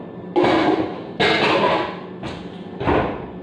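Hard knocks of kitchen work on a counter, about five in all, roughly a second apart, the first two the loudest, each trailing off briefly.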